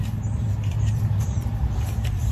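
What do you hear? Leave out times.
A steady low motor hum, with faint bird chirps above it.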